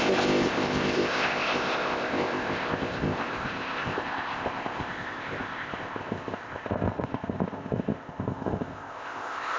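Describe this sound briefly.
Sikorsky UH-60 Black Hawk helicopter flying low overhead: the loud beat of its rotor blades over the whine of its twin turboshaft engines.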